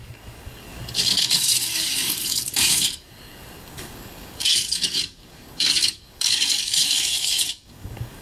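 Sliding glass doors of a reptile enclosure scraping and rattling in their track, in four harsh bursts: one long slide about half a second in and three shorter ones near the end.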